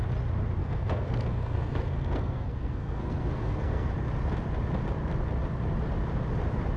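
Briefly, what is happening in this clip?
Motorcycle engine running steadily at riding speed under a low rumble of wind and road noise, heard from the bike itself.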